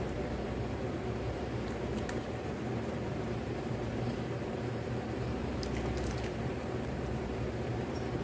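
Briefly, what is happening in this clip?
Creamy carbonara sauce simmering in a metal frying pan as it is stirred slowly with a spatula while an egg-yolk and milk mixture is poured in, a steady squishing, liquid sound over a low hum. A few faint clicks of the utensil against the pan.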